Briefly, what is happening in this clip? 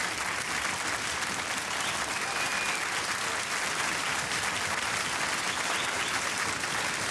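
Large studio audience applauding: dense, continuous clapping at a steady level.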